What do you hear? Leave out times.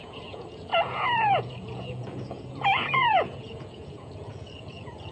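White-browed crake calls.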